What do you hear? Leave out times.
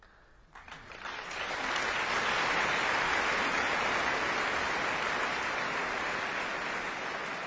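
Concert audience applauding.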